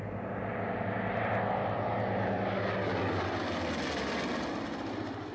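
Two P-47 Thunderbolts' Pratt & Whitney R-2800 radial engines and propellers making a low pass. The steady drone grows louder as they close in, drops in pitch as they go by about two and a half to three and a half seconds in, and fades as they pull away.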